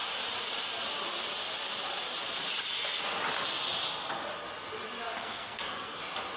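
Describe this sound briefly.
Two-axis CNC corner cleaning machine working a welded PVC window frame: steady machine noise under loud hissing, with a few louder hissing surges.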